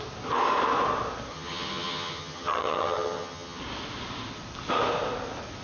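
A man breathing close to the microphone, three sharp exhales about two seconds apart, each followed by a softer inhale. The breaths are paced with slow shoulder raises and drops.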